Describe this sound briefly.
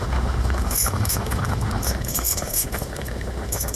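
Fish curry bubbling in a steel kadai over a wood fire, with scattered sharp clinks of metal utensils.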